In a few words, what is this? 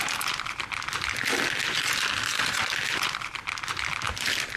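packaging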